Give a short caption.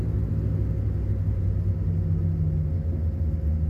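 Car engine and road noise heard from inside the cabin while driving.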